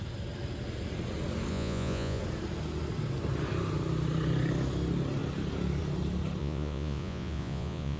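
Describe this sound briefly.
Road traffic rumble, with motor vehicle engines running and voices in the background.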